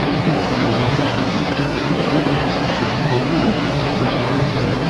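Boeing 377 Stratocruiser's four Pratt & Whitney R-4360 Wasp Major radial piston engines running steadily on the ground, warming up just after being started: an even drone with a broad hiss.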